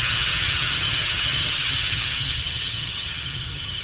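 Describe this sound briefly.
2009 Arctic Cat Z1 Turbo snowmobile's 1,056 cc turbocharged four-stroke three-cylinder engine running under way, with a loud rushing hiss.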